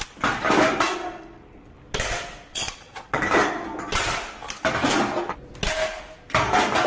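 Hard toy guns and their parts being handled and knocked together: a quick series of clattering knocks and clinks with short gaps, some ringing briefly.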